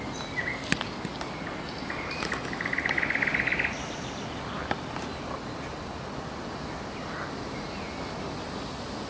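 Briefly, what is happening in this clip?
Small birds chirping and twittering.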